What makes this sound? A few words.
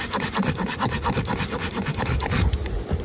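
hand saw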